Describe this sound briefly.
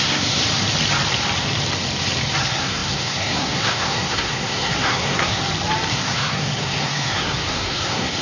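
Fish fillets frying in shallow hot oil on a large flat griddle.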